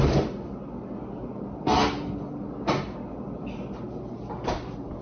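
Kitchen doors and dishes being handled: a short rush of noise, a sharp knock about one and a half seconds in, then lighter clicks about a second and three seconds later.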